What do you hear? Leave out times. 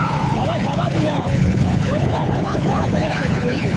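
Small motorcycle engines running steadily alongside, with wind on the microphone and men's voices shouting over them.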